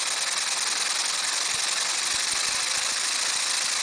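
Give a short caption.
Tiny transparent two-cylinder opposed air engine running fast on compressed air: a steady, high hiss of air through its cylinders and exhaust ports.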